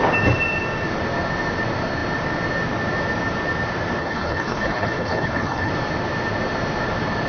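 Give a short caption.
Metro train standing at an underground station and starting to pull away, heard from the cab: steady running noise with a high steady whine.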